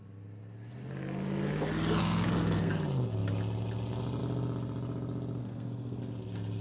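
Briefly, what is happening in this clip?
V8 pickup truck exhaust through a Flowmaster Super 10 chambered muffler with the catalytic converters removed.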